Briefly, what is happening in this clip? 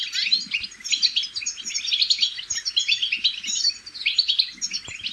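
European goldfinch twittering: a fast, continuous stream of high chirps and trills.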